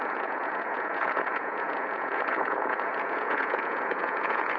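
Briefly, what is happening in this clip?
Sony ICF-2010 shortwave receiver's speaker putting out steady static hiss with no station, as it is tuned up through the 4 MHz shortwave range in AM mode.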